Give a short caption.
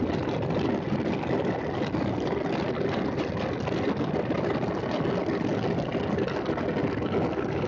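2017 Triumph Bonneville T100's 900 cc parallel-twin engine running steadily while the motorcycle is ridden, mixed with a dense rush of wind noise on the bike-mounted microphone.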